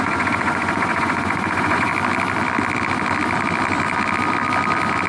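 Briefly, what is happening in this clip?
Steady background buzz with a fast, even flutter and a faint high tone, like a machine running nearby.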